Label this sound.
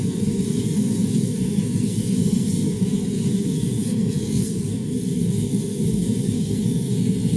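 airbrush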